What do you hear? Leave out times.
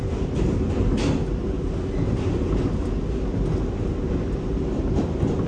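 New York City subway train running between stations: a steady loud rumble of wheels on rails under a steady motor hum, with a couple of sharp clicks from the track.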